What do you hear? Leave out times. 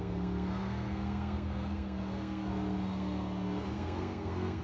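American muscle car's V8 held at high revs during a burnout, the rear tyres spinning in place and smoking.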